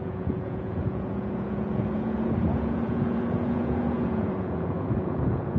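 A motor vehicle on the move: steady engine and road noise with a low hum, one higher engine tone dropping away about four and a half seconds in.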